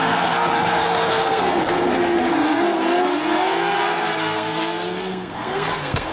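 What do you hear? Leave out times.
A Mast Motorsport LS7 V8 in a Nissan 200SX S13 pick-up drift car revving hard through a drift. The pitch swings up and down as the throttle is worked, with tyres squealing under the smoke.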